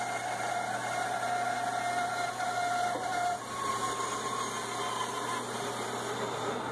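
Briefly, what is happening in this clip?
Band saw running while a wooden board is fed through the blade to cut notches.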